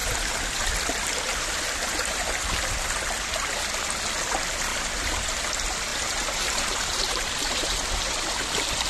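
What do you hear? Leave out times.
Shallow woodland stream running over a leaf-strewn bed with a soft, steady babble of water.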